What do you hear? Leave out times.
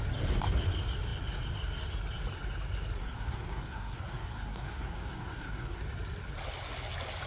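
Water running over stones in a shallow rocky stream, a steady rushing hiss.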